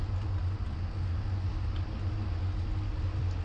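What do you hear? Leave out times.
Steady low wind rumble on the microphone of a moving bicycle.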